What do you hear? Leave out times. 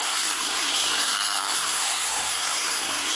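Cordless electric horse clipper running with a faint, steady hum as it is drawn over the short hair on a horse's jaw and cheek.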